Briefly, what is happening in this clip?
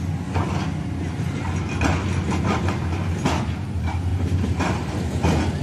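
JCB tracked excavator's diesel engine running steadily as it digs, with frequent short knocks and clatters over the engine hum.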